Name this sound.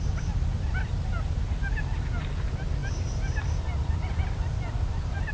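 quail call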